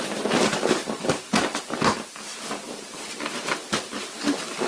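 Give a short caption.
Soft pats, thumps and rustling from a baby pushing and leaning on a large stuffed fabric basketball on a foam play mat.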